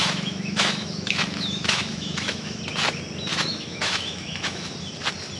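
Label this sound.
footsteps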